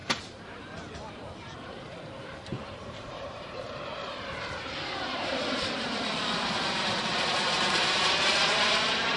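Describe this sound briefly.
Kerosene turbine engine of a Viper model jet in flight, a jet roar with the sweeping, phasing tone of a flyby.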